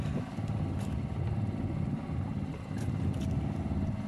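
Small engine on a fishing boat running steadily with a low hum, with a few faint ticks over it.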